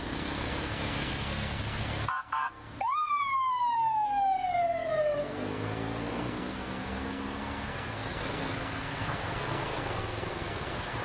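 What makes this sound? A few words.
siren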